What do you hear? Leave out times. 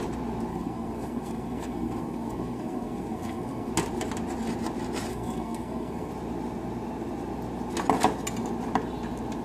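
Handling noises of a small circuit board on a finned aluminium heatsink.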